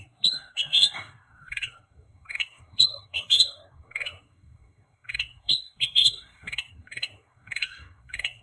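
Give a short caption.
Kutilang emas (ruby-throated bulbul) singing.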